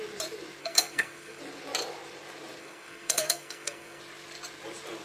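Metal spoon clinking and scraping against a glass jar while thick curry paste is scooped out. Scattered sharp clinks, with a quick cluster a little after three seconds in.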